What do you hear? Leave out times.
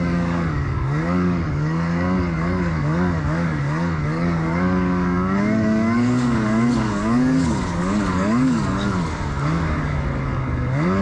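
Snowmobile engine running under throttle, its pitch rising and falling as the rider works the throttle.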